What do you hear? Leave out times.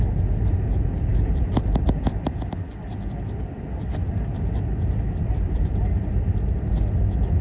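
Airbus A320 cabin noise while taxiing: a steady low rumble of the engines at taxi power and the aircraft rolling on the ground.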